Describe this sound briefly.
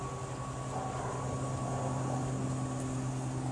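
Steady low mechanical hum with a few held tones above it, from a machine running continuously.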